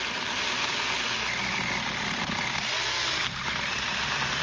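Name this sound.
chainsaw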